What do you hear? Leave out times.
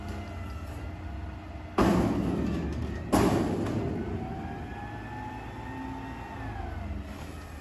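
Natural-gas Peterbilt 520 front-loader garbage truck with a McNeilus Contender body emptying a dumpster.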